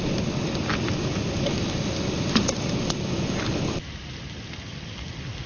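Food sizzling and crackling as it fries in a pan on a portable gas stove, with a few sharp pops. About four seconds in it cuts off abruptly to a quieter steady hiss.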